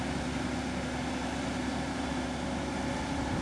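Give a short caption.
Diesel truck engine running steadily at raised revs while the multilift trailer's hydraulic arm lifts and tilts a sugar cane bin.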